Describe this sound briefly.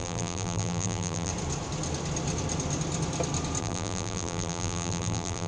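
Air-cooled Volkswagen flat-four engines idling, a steady low rumble, with a faint steady high whine over it.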